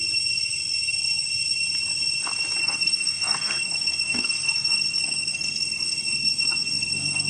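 A steady high-pitched whine at several fixed pitches holds throughout. A few short clicks and rustles come about a third to halfway through.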